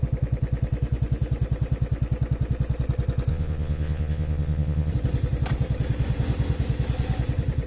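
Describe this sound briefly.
Royal Enfield Classic 500's single-cylinder engine idling, a steady run of evenly paced thumps.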